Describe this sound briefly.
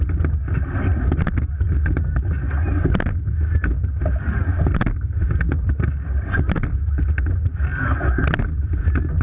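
Rowing eight under way at racing pace, heard from a camera on the bow: a steady heavy rumble of wind and water rush on the microphone, cut by repeated sharp knocks of the oars working in their gates through the stroke.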